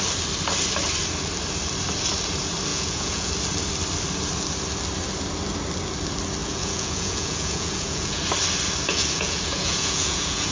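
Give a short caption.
Sliced onions and garlic sizzling in hot oil in a metal wok, stirred with a wooden spatula that scrapes and clicks against the pan.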